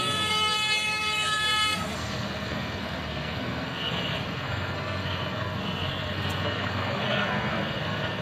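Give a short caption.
City street traffic: the steady din of engines and tyres.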